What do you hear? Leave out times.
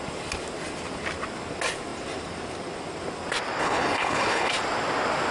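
Sharp single strikes of a digging tool chopping at a banana tree, about eight at uneven intervals.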